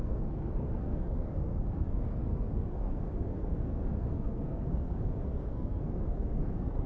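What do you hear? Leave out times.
Brown noise: a steady, deep hiss with most of its weight in the bass and little treble, unchanging throughout.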